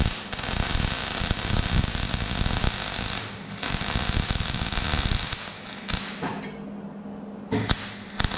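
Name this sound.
welder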